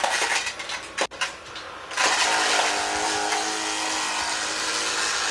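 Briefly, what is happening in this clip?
Dyson V11 cordless stick vacuum sucking up small Lego pieces from carpet, the hard plastic bricks clattering and rattling through the floor head.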